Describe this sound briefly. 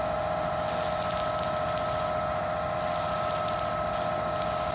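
Electric arc welding on a truck bed's steel floor plate.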